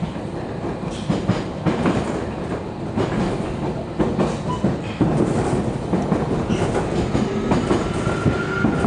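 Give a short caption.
Interior running sound of a JR Kyushu 811 series electric train's motor car.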